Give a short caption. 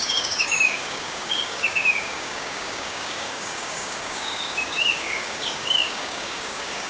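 Steady rush of a river, with small songbirds chirping and singing throughout, including a few rapid trills.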